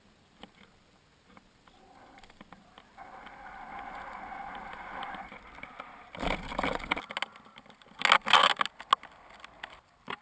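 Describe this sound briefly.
Wind buffeting and scattered knocks and rattles picked up by a falling weather-balloon payload's camera.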